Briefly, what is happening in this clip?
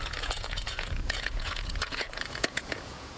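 Metal ladle stirring shell-on snails in curry sauce in a stainless-steel pot: the shells clack and scrape against each other and the pot wall.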